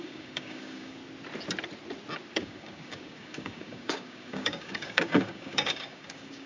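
Scattered clicks and knocks of fishing gear being handled in a small boat, loudest a little past the middle, over a low steady hum.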